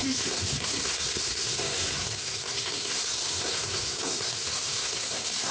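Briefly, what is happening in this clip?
Sliced onions and spices frying in mustard oil in a kadai, sizzling steadily, with the scrape and light clink of a metal spatula stirring them against the pan.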